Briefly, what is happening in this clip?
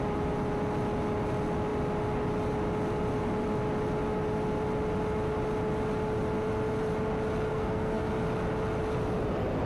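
Suzuki GSX-R600 sportbike's inline-four engine running at high revs on a top-speed run.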